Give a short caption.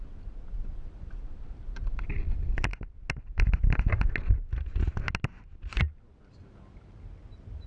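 Handling noise from a GoPro camera being picked up and repositioned.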